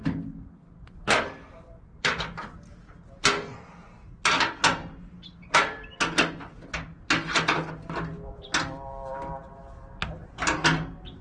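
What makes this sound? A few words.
wrench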